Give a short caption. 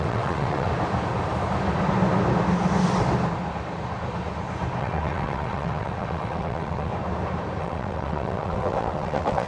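Running noise of an Indian Railways LHB passenger coach heard from inside at a window seat: a steady rumble of wheels on the rails with scattered clicks.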